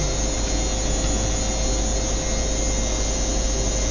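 Steady background hum and hiss with a faint constant tone, unchanging throughout, with no distinct events.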